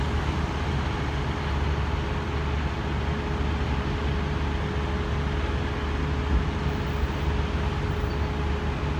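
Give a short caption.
Steady low rumble of vehicles, with a faint steady hum over it.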